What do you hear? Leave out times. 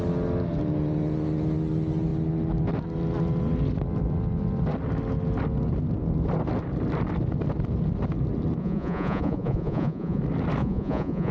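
KTM Duke 200's single-cylinder engine running at road speed.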